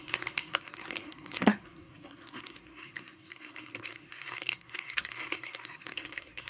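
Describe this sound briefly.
Shiny plastic biscuit wrappers crinkling as they are turned over and squeezed in the hand: a long run of continuous crackling.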